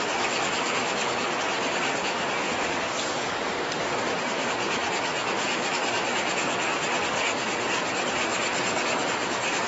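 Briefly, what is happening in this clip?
Colorless blender pencil (wax, no pigment) rubbing over layered colored pencil on paper: a faint, steady scratching of pencil on paper.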